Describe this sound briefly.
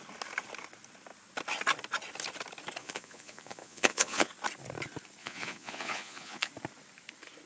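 Hands handling a car's plastic gauge cluster and its wiring connectors: irregular clicks, taps and rattles of plastic, with some short rustling.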